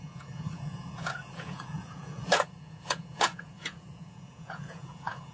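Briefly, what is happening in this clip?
Aluminium ingots knocked out of a muffin-tin mould and set down on hard ground: a run of separate sharp metallic knocks and clinks at uneven intervals, over a steady low hum.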